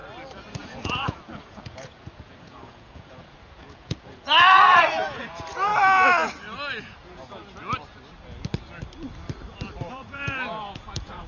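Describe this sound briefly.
A football being kicked and passed on a grass pitch: repeated short, sharp thuds of boot on ball.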